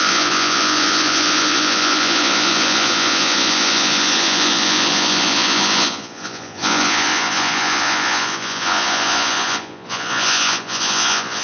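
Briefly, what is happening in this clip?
DoAll vertical bandsaw blade cutting a circle out of sheet metal.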